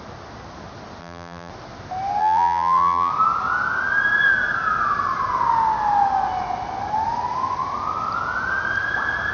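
A wailing siren starts about one and a half seconds in and slowly rises and falls in pitch, going up and down twice.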